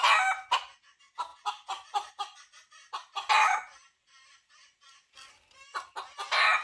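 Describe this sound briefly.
Red junglefowl rooster calling.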